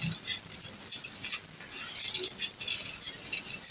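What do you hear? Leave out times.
Small scissors snipping the corners off little squares of black paper, a faint, irregular run of short snips.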